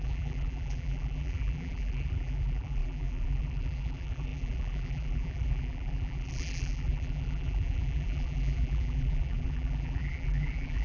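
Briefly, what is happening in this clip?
Double-stack intermodal container train rolling past: a steady low rumble of wheels on rail.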